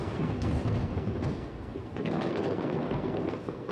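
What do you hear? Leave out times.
Aerial fireworks shells bursting.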